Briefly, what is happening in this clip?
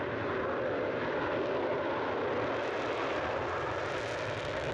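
Twin-engine F/A-18 Hornet fighters taxiing, their General Electric F404 turbofans running steadily at taxi power. The engine noise holds an even loudness with no surge in power.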